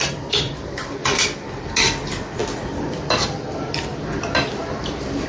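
A hand mixing rice with food on a stainless steel plate: a dozen or so irregular, sharp clicks and light scrapes of fingers against the metal.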